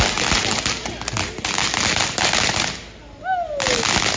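Ground firework fountain crackling as it sprays sparks. It dies down for a moment about three seconds in, then crackles again.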